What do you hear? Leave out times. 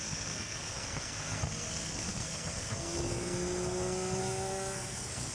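Sport motorcycle cruising at highway speed, its engine hum nearly buried under steady wind rush on the helmet-mounted microphone.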